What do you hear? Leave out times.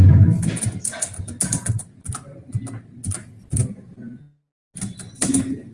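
Typing on a computer keyboard: quick keystrokes in irregular runs.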